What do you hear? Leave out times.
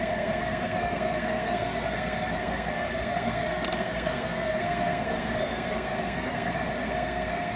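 Steady drone of a running motor with a strong mid-pitched hum, even in level throughout.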